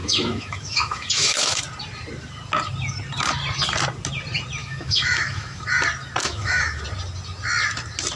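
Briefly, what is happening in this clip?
Outdoor bird sounds, chirping with some crow calls, over scattered sharp clicks and rustles of a small tree and plastic tray being handled.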